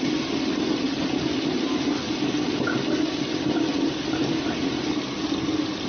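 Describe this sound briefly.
Water running steadily from a tap.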